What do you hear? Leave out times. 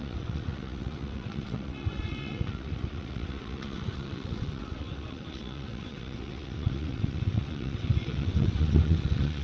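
Street traffic running steadily on the road beside the sidewalk.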